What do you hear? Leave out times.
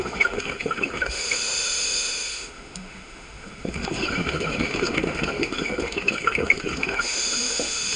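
Scuba regulator breathing underwater, heard close up: a short hissing inhale.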